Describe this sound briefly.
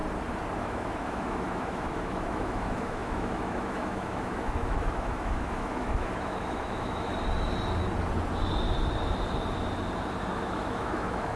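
Steady low rumble and hiss of background noise.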